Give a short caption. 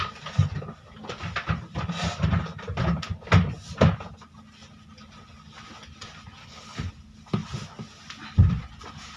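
Twin bed frames being shoved and dragged together to form one queen bed: irregular knocks, bumps and low scraping thumps.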